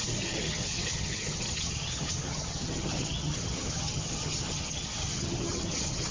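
Steady high-pitched hiss of outdoor background noise, broken by faint, irregular crackles.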